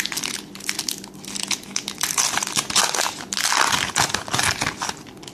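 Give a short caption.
Foil trading-card pack wrapper being torn open and crinkled as the cards are pulled out.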